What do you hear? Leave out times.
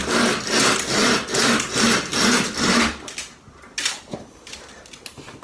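Window blind being raised by pulling its cord hand over hand.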